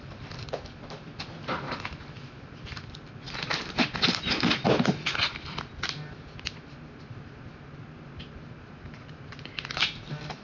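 Glittery slime being stretched, folded and pressed, giving sticky crackling, popping squelches that are thickest and loudest about three and a half to five seconds in. Near the end a short crinkle as a small plastic bag of glitter is shaken over the slime.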